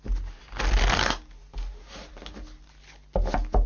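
A deck of tarot cards shuffled by hand, with a long rustling pass about a second in and two sharp card slaps near the end.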